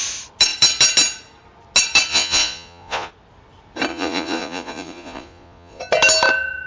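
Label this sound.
rotary tool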